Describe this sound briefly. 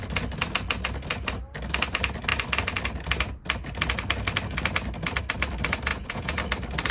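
Commodore (Consul) standard manual typewriter, freshly cleaned and adjusted, being typed on fast: a dense run of keystrokes and typebar strikes with a few brief pauses.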